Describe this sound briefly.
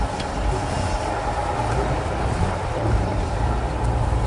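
2023 GMC Sierra Denali rolling slowly.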